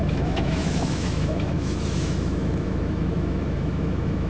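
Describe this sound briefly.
Steady low rumble of a car's engine and road noise heard from inside the cabin.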